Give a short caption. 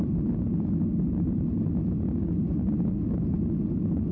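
Steady, loud rumble of airliner cabin noise, engines and airflow heard from inside the cabin at a window seat while the plane taxis.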